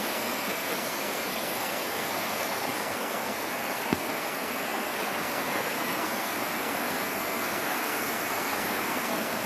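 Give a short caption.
Shallow whitewater rushing steadily down a broad bare rock slab at the top of a slide waterfall, an even, unbroken rush.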